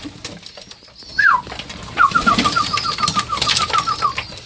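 Hungry domestic pigeons giving high squeaky begging calls. There is one loud falling squeak about a second in, then a quick run of short peeps, about five a second, for some two seconds.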